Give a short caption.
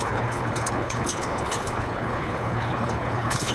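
Old streetcar on a turntable: a steady low hum with a few scattered clicks.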